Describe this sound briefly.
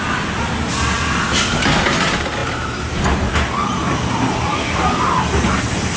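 Dark-ride car rolling along its track with a steady low rumble and hum, and sharp clacks now and then.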